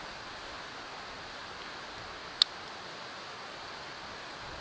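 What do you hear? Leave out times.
Plastic food wrapping crinkling and being handled, with scattered small clicks and knocks.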